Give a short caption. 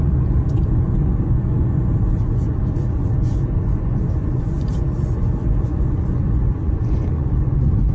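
Steady low rumble of a car's engine and road noise, heard from inside the cabin while driving, with a few faint ticks.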